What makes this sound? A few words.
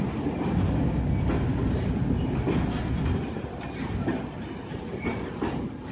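freight train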